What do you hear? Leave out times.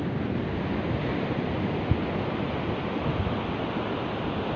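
Wind on a clip-on microphone mixed with small surf breaking on a sandy beach.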